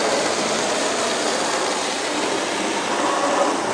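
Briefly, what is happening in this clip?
Christ rollover car wash gantry working over the car, heard from inside the cabin: a steady rush of water spray and machinery that fades slowly.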